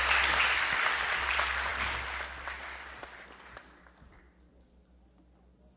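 Audience applauding, fading away over about four seconds.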